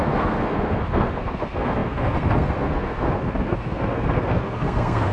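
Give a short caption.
Loud, steady wind noise buffeting the microphone as an electric scooter is ridden at road speed.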